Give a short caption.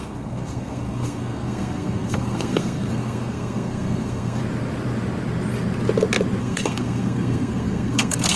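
Ice cubes clattering out of a self-serve ice dispenser into a clear plastic cup.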